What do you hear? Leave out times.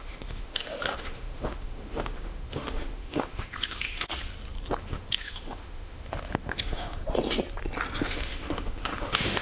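Eggshells of boiled eggs cracking and crackling as they are peeled by hand, many small sharp cracks in quick, irregular succession.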